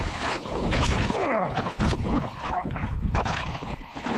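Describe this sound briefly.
Snowboard sliding and scraping over packed snow, with wind buffeting the microphone.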